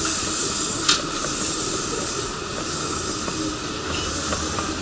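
Electric trains at a station platform: a steady hiss from a train standing with its doors open, with one sharp click about a second in and a low rumble growing near the end.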